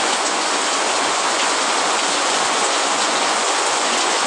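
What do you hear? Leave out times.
Rain falling steadily, an even hiss of drops with a few single drop ticks standing out.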